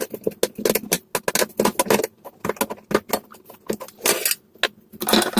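A small spanner clicking and clinking against a nut and bolt as it is tightened on a metal amplifier chassis: a quick, irregular run of small metallic clicks, busier near the end.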